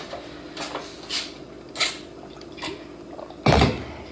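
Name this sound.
bottle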